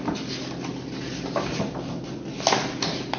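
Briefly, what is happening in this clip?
Pages of a hardcover picture book being turned by hand: paper rustling, with a handful of short flaps and light knocks as the stiff front pages are flipped.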